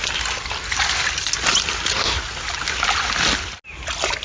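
Small irregular splashes and trickling water, with the rustle of wet water hyacinth and cast net mesh being pulled about by hand in shallow muddy water. The sound cuts out briefly a little before the end.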